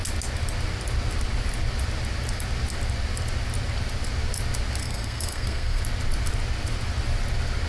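Lock pick and tension wrench working the pins of a small Arrow lock cylinder: scattered light metallic ticks and clicks, over a steady low rumble.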